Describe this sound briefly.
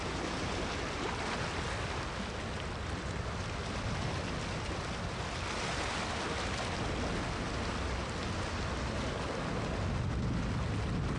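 Wind blowing on the microphone over the steady wash of water at the waterfront, swelling in a few gusts.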